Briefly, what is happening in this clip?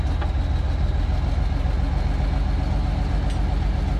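Heavy diesel engine of road-building machinery running steadily and loud.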